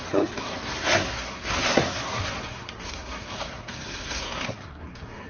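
Tissue paper rustling and crinkling as it is handled in a shoebox, with a couple of louder crinkles in the first two seconds.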